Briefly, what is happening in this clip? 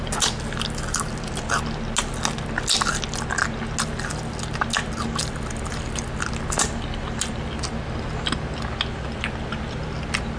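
Close-miked chewing and biting of crispy fried hot wings.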